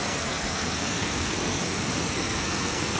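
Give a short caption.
Steady rush of a waterfall cascading over rock into a pool, an even roar of falling water.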